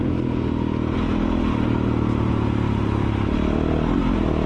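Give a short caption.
Enduro dirt bike engine running under throttle on a wet dirt track, its pitch rising and falling with throttle and gear changes.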